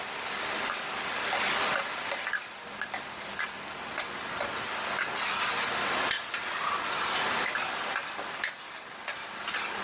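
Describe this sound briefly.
Oil sizzling in a huge wok while a metal spatula and ladle stir and scrape through a frying paste.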